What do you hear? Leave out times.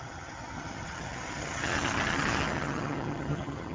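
A road vehicle passing by.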